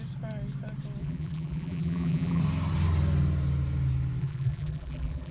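Traffic heard from inside a car waiting at a red light: a low steady hum, and a vehicle passing close by that swells and fades between about one and a half and four and a half seconds in.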